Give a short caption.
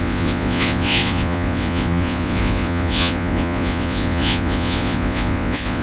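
Scissors snipping through thin orange coloured paper in many short cuts, cutting out a small circle; faint.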